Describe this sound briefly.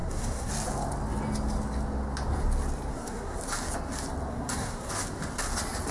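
Small metal lathe running at high spindle speed with a freshly faced faceplate mounted, a steady low motor-and-gear hum with scattered light clicks.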